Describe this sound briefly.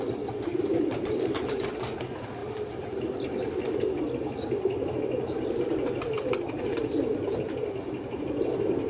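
Domestic pigeons cooing, the coos overlapping into a steady, continuous low chorus.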